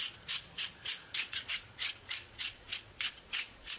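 Hand-held spice grinder being twisted over a tray of flour, grinding seasoning in a quick run of crisp, ratchety clicks, about four a second.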